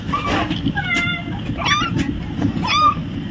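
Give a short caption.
Very young kittens mewing.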